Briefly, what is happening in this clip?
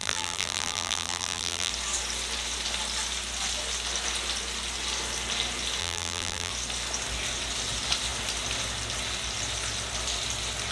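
Chicken sizzling steadily in hot oil in a cast-iron skillet.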